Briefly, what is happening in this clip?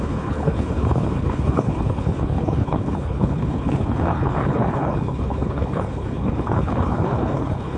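Motorcycle riding along a road: steady engine and road noise.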